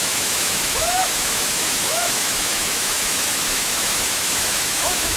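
Waterfall pouring in a loud, steady rush, with a few brief vocal sounds over it.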